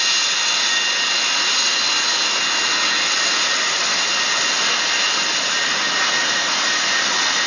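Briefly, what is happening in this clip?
NATO E-3A Sentry AWACS with its four turbofan engines running at taxi power: a steady jet rush with a high whine.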